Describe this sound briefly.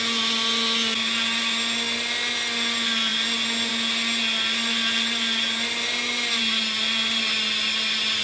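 Handheld rotary tool running at a steady high speed, a constant whine, with its small bit working on the bare metal of a stripped diecast car body.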